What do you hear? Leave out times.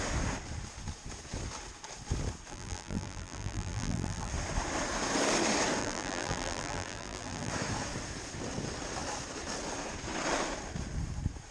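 Wind rushing over the microphone while snowboarding downhill, with the board's hiss over the snow swelling several times.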